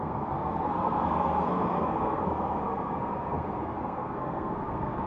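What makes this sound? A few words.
car interior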